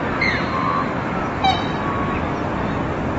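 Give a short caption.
Low steady rumble of a distant Endeavour diesel railcar running along the line.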